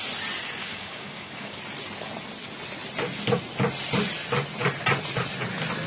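Brinjal gravy simmering in a large metal pot, with a steady hiss of bubbling and steam. About halfway through, a ladle stirring the gravy makes a run of short scraping knocks against the pot.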